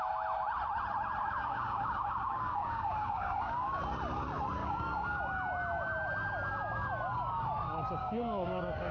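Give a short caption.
Police escort sirens of a passing motorcade. A fast warbling yelp comes first.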